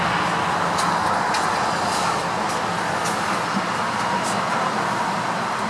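Steady background noise with a few faint, brief clicks.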